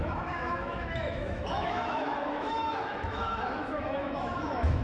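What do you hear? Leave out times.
Dodgeballs thudding and bouncing on a hardwood gym floor, several times, under the continuous overlapping shouts and chatter of players, all echoing in a large gym.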